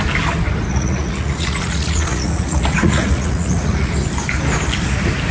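Gondola being rowed, with faint water lapping and trickling around the hull over a steady low rumble, and a single sharp knock about three seconds in.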